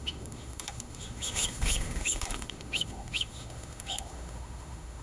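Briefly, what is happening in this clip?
Small birds at a hanging seed feeder.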